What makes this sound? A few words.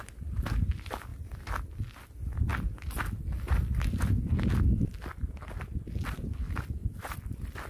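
footsteps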